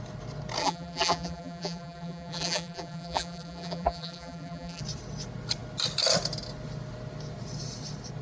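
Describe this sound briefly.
Paper cut-outs and scissors being handled on a table: scattered light taps and rustles.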